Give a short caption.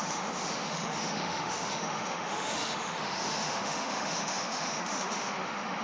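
A steady rushing hiss, with a few faint, short, high bird chirps over it.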